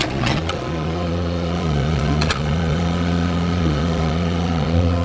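Mini excavator's diesel engine running steadily under work, its note stepping to a new pitch a couple of times, with a few sharp clanks from the bucket and arm.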